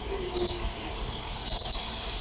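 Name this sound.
computer mouse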